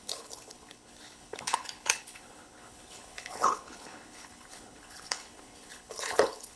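A hand-held metal lever lime squeezer pressing a lime half and being handled: a handful of faint separate clicks and small squelches with quiet between them, the loudest near the end.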